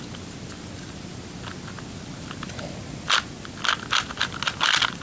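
LingPo 2x2 speed cube being turned by hand, its plastic pieces clicking as they turn. A few faint clicks at first, then a quick run of sharper clicking turns starting about three seconds in.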